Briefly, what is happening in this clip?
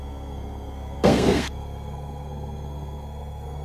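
Piper PA-28 Cherokee's piston engine droning steadily in the cockpit, with a thin steady high whine. Six short loud bursts of noise break in.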